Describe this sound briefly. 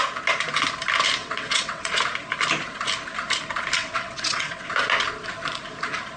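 Irregular small clicks, taps and scrapes of a metal precision screwdriver working on the screws of a plastic clockwork toy car, with the plastic body knocking as it is turned over in the hands.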